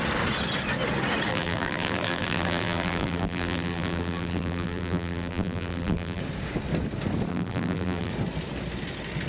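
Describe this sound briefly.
WWII-era military jeeps and a truck driving past close by, one after another. Their engines run at low speed and rise and fall in pitch as each vehicle pulls through and away.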